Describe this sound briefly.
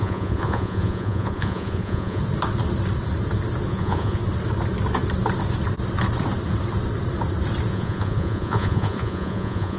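Steady low mechanical hum, with faint scattered clicks and rustles from gloved hands mixing sliced onions and peppers in a foil pan.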